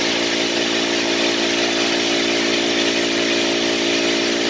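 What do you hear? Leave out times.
Steady machine drone with an unchanging hum of several tones over a hiss, like a motor running continuously.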